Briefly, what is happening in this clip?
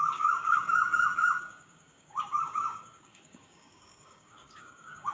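Night animal calls.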